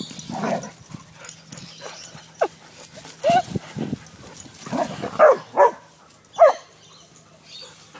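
Dogs barking while they chase each other in play: a string of short barks, the loudest coming close together in the second half.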